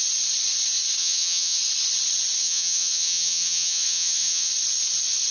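Pressure cooker letting off steam through its whistle: a loud, steady, high hiss that starts suddenly.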